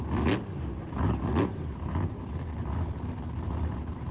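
Monster truck V8 engine running with a steady low rumble, revving up twice in quick succession in the first two seconds.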